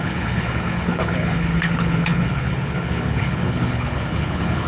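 Spatula stirring chopped pork in a steel wok, with a few sharp clicks of the spatula against the pan between about one and two and a half seconds in, over a steady low hum.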